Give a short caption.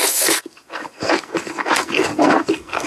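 Close-miked eating of thick ramen noodles.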